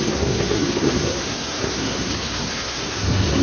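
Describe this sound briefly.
Thunderstorm: steady rain with several rolls of thunder.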